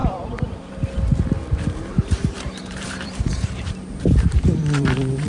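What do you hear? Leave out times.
Irregular low thumps and rumble on the microphone, with a person's voice speaking briefly a couple of times in the background.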